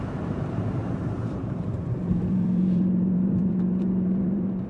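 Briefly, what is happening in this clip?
Audi S6 Avant's V8 engine heard from inside the cabin while driving.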